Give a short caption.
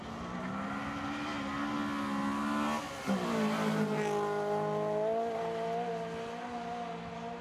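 Honda Civic EK4 rally car's four-cylinder VTEC engine under hard acceleration as the car comes toward the listener.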